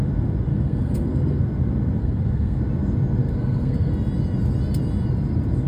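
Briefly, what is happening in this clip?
Steady low rumble of cabin noise inside a Boeing 737-900 airliner on approach, from its engines and the airflow past the fuselage.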